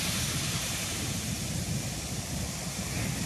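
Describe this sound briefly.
Wind buffeting the microphone and water rushing past the hull of a sailing boat underway.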